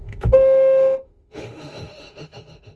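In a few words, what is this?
car horn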